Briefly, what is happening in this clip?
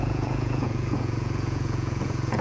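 Dual-sport motorcycle's single-cylinder engine running steadily at low revs on a rough dirt trail.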